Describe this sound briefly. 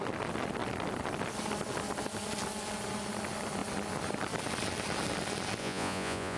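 DJI Phantom quadcopter's motors and propellers buzzing steadily in flight, a continuous drone with a steady pitch, mixed with wind rushing over the microphone.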